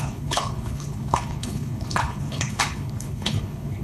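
Homemade glue-and-saline slime being squeezed and kneaded by hand, giving short irregular wet pops and clicks, about eight of them.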